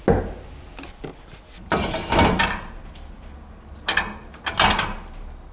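Workshop handling noises: a sharp knock, then a scrape lasting under a second, and two more short clatters near the end.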